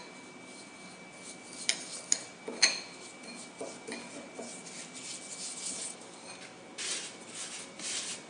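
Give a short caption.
A metal spoon clinks a few times against a ceramic bowl of za'atar and olive oil.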